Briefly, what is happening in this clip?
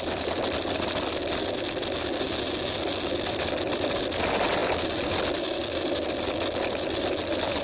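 Mountain bike rolling fast over a dirt and gravel forest track: a steady, loud rush of wind on the microphone and tyre noise, with many small rattles and knocks from the bumpy ground.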